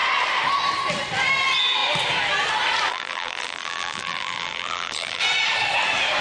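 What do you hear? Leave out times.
Indoor volleyball play in an echoing gymnasium: voices of players and onlookers run throughout, over repeated thuds of the ball being hit and bouncing on the court.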